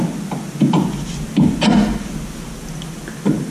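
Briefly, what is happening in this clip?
Wilwood brake caliper clicking and knocking against its mounting studs and shims as it is worked into place over the rotor: about six separate metal knocks.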